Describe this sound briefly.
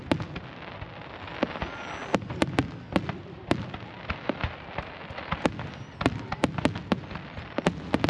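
Fireworks display in full barrage.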